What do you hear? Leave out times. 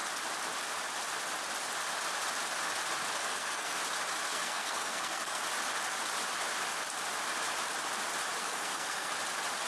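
Steady rain falling.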